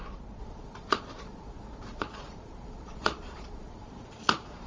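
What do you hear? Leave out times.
Kitchen knife slicing through peeled pineapple and striking a plastic cutting board.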